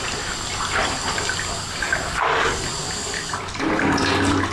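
Kitchen tap running into a stainless-steel sink, water splashing as a plate is rinsed, with one brief sharp sound about two and a half seconds in. Near the end the water runs onto the plate held under the stream and the sound turns fuller and lower.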